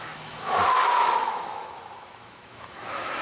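A person's long exhale, breathed out through the mouth while straining into a stretch. It swells half a second in and fades over about a second and a half.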